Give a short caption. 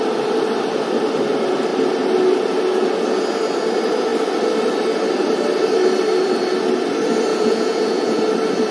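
Steady, even static-like noise with a faint hum running through it.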